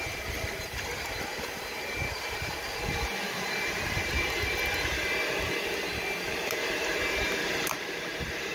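Steady outdoor background rumble and hiss, with two sharp clicks about six and a half and eight seconds in, the second louder.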